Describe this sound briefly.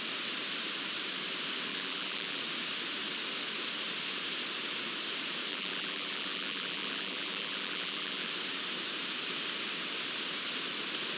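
Steady, even hiss that does not change, with no distinct events.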